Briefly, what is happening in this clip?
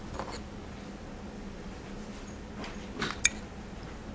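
A handful of short, sharp clicks and taps from small repair tools and the phone's frame being handled.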